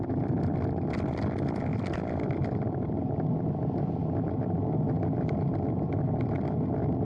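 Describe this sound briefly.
Wind rushing over the microphone of a camera mounted on a moving bicycle, with tyre and road noise underneath, steady in level. Scattered brief rattles from the bike and mount on the road surface.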